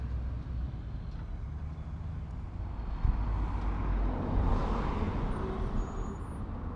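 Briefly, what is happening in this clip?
Motor vehicle noise: a steady engine rumble.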